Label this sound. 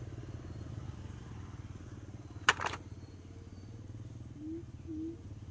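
ambient noise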